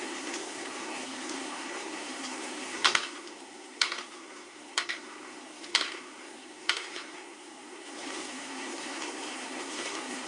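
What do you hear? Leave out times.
LEGO electric motor and gear train of a Great Ball Contraption module running with a steady hum.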